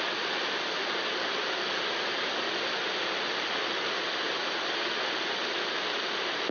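CB radio receiver static: a steady, loud hiss from the set's speaker on an open channel with no station transmitting. Near the end it is cut off by a sharp click, and the channel goes almost quiet.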